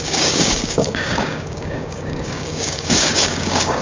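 Thin plastic shopping bag rustling and crinkling as small potatoes are picked out of potting soil and dropped into it, with a few light knocks of potatoes landing.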